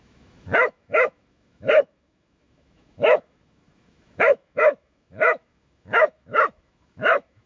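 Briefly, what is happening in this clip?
Dog calling and barking at a crocodile.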